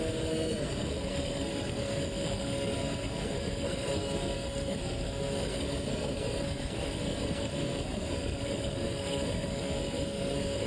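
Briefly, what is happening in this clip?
Onboard sound of an HK Bixler RC plane's electric motor and pusher propeller, a steady whine over rushing wind noise.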